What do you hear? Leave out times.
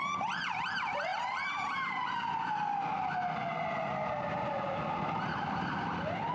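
Harley-Davidson touring motorcycles in a procession pass one after another with their engines running.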